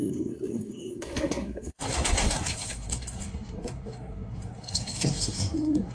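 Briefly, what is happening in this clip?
Domestic pigeons of Afghan breeds cooing, several birds overlapping in a steady low cooing chorus.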